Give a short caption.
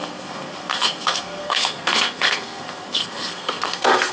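Cardboard board-game island tiles being shuffled by hand.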